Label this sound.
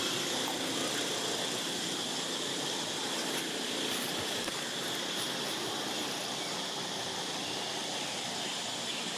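insects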